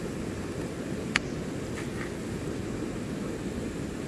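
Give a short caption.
Steady low rushing of a river, with a few light sharp clicks or taps now and then.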